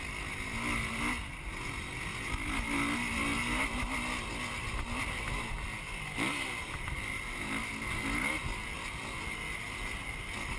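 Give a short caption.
Dirt bike engine revving up and falling back again and again as the rider works the throttle around a motocross track, heard from the bike's handlebar-mounted camera, with rushing noise over it.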